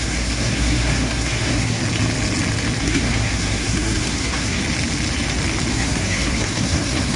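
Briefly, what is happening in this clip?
Fountain jets splashing steadily into a shallow basin, an even hiss of falling water.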